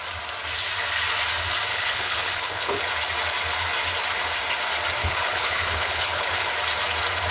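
Star fruit launji, slices in a thick sweet-and-sour masala sauce, sizzling in a frying pan as it cooks down: a steady hiss.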